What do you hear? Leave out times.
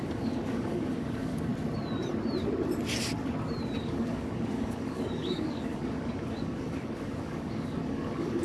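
Pigeons cooing steadily in a loft.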